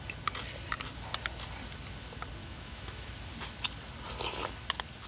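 Someone eating from a small plastic bowl with chopsticks: scattered light clicks of the chopsticks against the bowl, and chewing.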